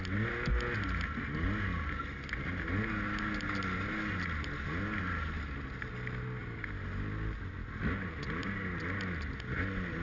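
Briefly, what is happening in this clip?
Snowmobile engine running under load through deep snow, its pitch rising and falling again and again as the throttle is opened and eased off.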